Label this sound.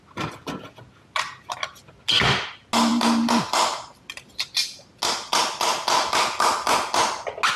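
angle grinder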